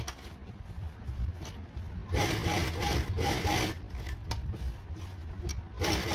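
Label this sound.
sewing machine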